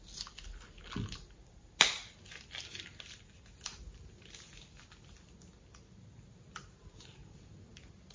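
Plastic piping bag being squeezed and handled, giving scattered clicks and short rustles; the loudest is a sharp click about one and a half seconds in.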